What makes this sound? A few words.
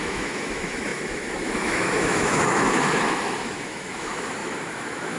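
ocean waves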